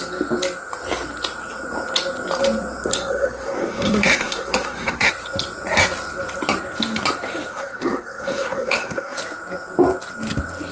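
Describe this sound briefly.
Close-up eating by hand: chewing with mouth smacks and clicks, and scattered light clicks of fingers and food against steel plates.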